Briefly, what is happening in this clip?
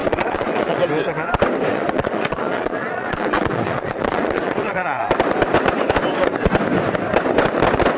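Fireworks going off without a break: a dense, continuous crackle of many rapid small bangs.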